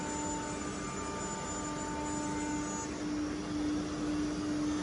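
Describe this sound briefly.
Steady machinery noise of a CNC nesting panel-cutting shop.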